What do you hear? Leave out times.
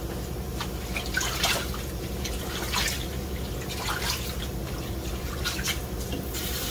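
Hands rinsing leafy greens in water in a stainless steel sink: small splashes, drips and leaves being lifted and shaken.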